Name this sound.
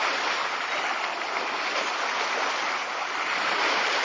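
waves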